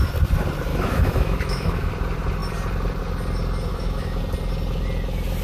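Nissan March's four-cylinder engine idling steadily, with a few knocks in the first second or so.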